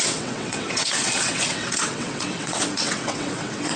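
Scissors snipping through the foil wrapper of a trading-card pack, with the wrapper crinkling: a run of irregular, sharp snips and crinkles.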